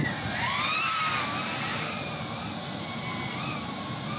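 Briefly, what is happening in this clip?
Brushless motors and propellers of a 100 mm mini racing quadcopter whining.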